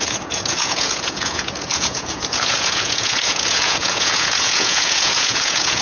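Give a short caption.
Clear disposable plastic gloves crinkling and crackling almost without pause as hands roll gimbap, with dry seaweed sheets rustling under them.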